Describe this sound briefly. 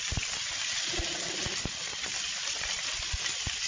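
Pieces of hairtail fish frying in oil in a pan: a steady sizzle with scattered sharp pops of spitting oil.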